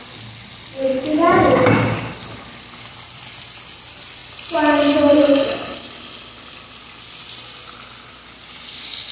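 Floured mojarra fish frying in a pan of oil: a faint, steady sizzle that grows a little louder near the end. A voice sounds briefly twice over it.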